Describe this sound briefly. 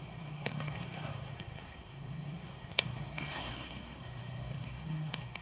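Handling noise at the riverside.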